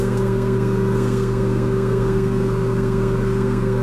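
A steady low machine hum made of several held tones, unchanging throughout, with a few faint soft ticks near the start.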